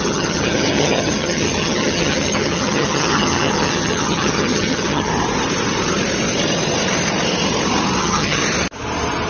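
Combine harvester with a maize header running and cutting standing corn: a steady, loud machine noise with a low rumble. It breaks off sharply about eight and a half seconds in.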